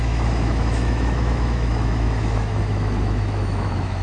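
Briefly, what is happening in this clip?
A heavy construction machine's diesel engine running loud and steady close by.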